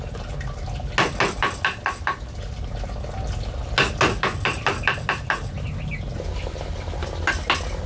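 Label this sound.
knocking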